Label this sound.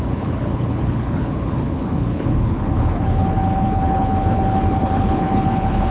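boat engine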